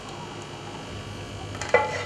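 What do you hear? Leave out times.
Thick white sauce being scraped out of a metal saucepan into a glass dish with a wooden spoon.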